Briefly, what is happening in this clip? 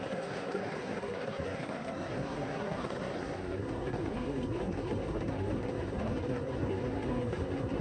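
Asphalt paver running steadily as its screed spreads hot asphalt: a continuous engine hum with machine noise.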